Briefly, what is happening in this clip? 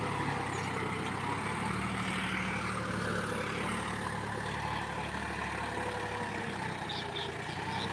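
John Deere tractor's diesel engine running steadily under load as it pulls a cultivator through the soil.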